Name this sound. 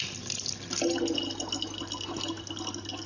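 water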